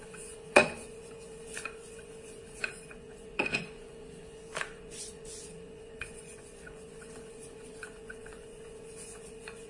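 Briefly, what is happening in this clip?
Wooden rolling pin rolling roti dough on a stone countertop.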